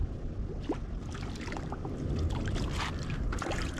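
River water lapping against a stone bank with a steady low rumble, broken by scattered small clicks and one sharper click about three and a half seconds in.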